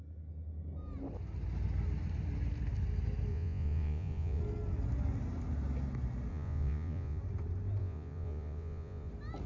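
Engines of old vehicles running with a low, steady rumble as they drive slowly past, starting about half a second in; a person talks near the end.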